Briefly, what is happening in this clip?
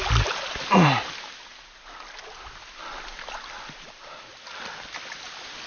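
Handling noises in a boat.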